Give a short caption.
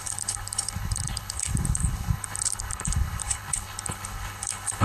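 Small scissors snipping and hands handling a birch bark knife sheath: scattered light clicks and snips.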